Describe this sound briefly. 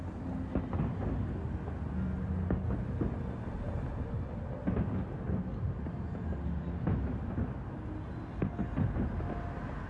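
Aerial fireworks shells bursting.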